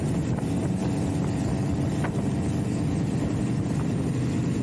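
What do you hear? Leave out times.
Motorcycle engine running on the move, with wind and road noise, heard from the rider's own bike.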